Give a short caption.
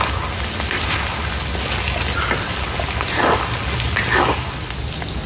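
Chicken and onions sizzling in oil in a sadj over a wood fire: a steady frying hiss with scattered sharp clicks and crackles.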